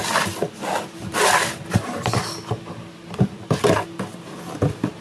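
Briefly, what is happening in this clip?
Cardboard shoe box and its paper lining being handled: irregular taps, scrapes and rustles.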